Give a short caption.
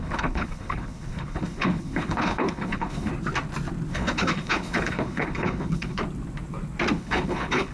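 A springer spaniel moving about on wooden decking and gravel: scattered light taps and scrabbles of its claws.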